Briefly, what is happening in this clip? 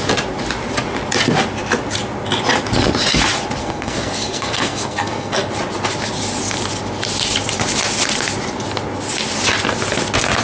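Paper and cardboard being handled: a folded paper leaflet and the box's card flaps and insert rustling and crinkling in irregular bursts.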